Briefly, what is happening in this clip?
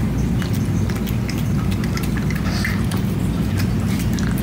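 A Shih Tzu eating sardines and rice off a plate.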